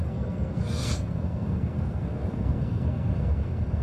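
Steady low rumble of road and engine noise inside a moving car's cabin, with a brief hiss about a second in.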